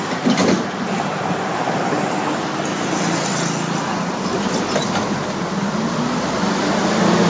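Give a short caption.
City bus heard from inside, its engine running with steady road and traffic noise.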